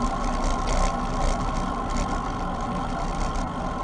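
Steady rushing wind noise on an action camera's microphone while riding a bicycle, strongest in the low rumble.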